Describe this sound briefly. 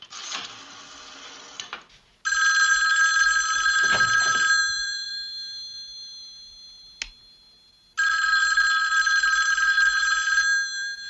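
A run of short clicks and clatter.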